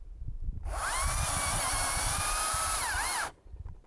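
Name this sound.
chainsaw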